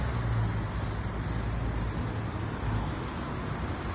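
Road traffic noise from a city street: a steady hiss of passing vehicles with a low engine rumble that eases off about halfway through.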